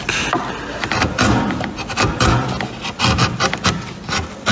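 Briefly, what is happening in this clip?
Hand carving gouge cutting into wood: a continuous, irregular run of short scraping slices and sharp clicks as shavings are pared from the panel.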